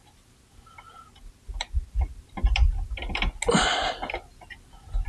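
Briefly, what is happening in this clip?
Scattered light clicks and knocks of metal parts being handled as an e-bike's rear hub-motor wheel is lifted and its axle worked into the frame.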